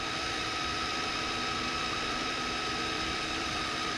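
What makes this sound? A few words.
RC car motor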